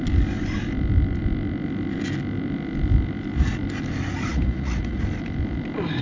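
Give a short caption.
Steady low rumble of wind on the microphone over open water, with a few faint, irregular clicks.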